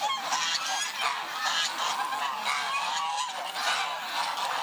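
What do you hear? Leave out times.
A large flock of domestic geese honking continuously, many calls overlapping at once.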